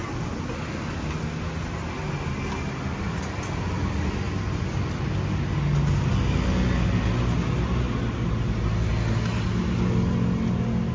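Steady low rumble of road traffic with a vehicle engine's hum, growing louder about five seconds in.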